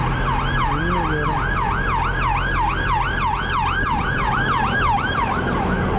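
Emergency vehicle siren in a fast yelp, rising and falling about three times a second, fading out near the end, over the steady hum of city traffic.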